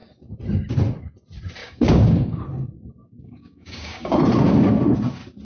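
A heavy thud about one and a half seconds in, then a bowling ball crashing into the pins about two and a half seconds later, hitting the head pin square and leaving the 4 and 6 pins standing.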